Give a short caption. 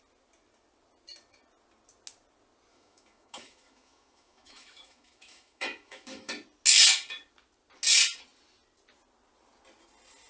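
Small metallic clicks and taps of hand tools on bicycle brake hardware as the brake lever and front caliper brake are fitted and tightened.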